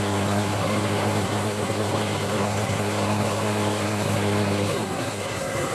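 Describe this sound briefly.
A large 4x4 tractor's engine running steadily under load, driving a rear-mounted, belt-driven grass mower through tall grass.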